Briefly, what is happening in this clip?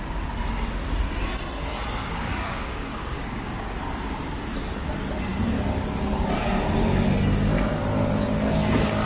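Road traffic at a city intersection: a steady rumble of passing cars.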